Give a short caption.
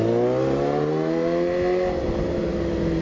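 Sport motorcycle engine accelerating, heard from the rider's seat.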